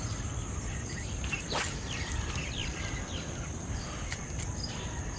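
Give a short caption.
Outdoor ambience at a reedy pond: a steady high insect drone with scattered short bird chirps over a low rumble, and a couple of faint brief clicks.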